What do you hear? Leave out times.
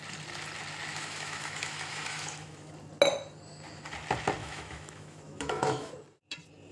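Kitchen prep sounds.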